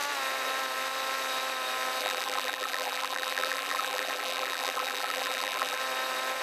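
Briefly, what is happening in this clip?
RC model plane's motor and propeller running at a steady cruise throttle, heard from the camera on board as a loud, even drone.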